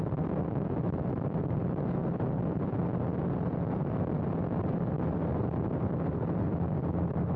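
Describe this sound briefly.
Biplane's piston engine running with heavy wind rush over the airframe, a steady low hum under a rushing noise.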